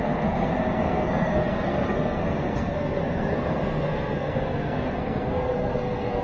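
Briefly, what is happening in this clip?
Tobu 9000-series EMU (set 9152) running through the subway tunnel, heard from inside the car: a steady rumble of wheels and tunnel noise under the whine of its GTO-VVVF inverter and traction motors.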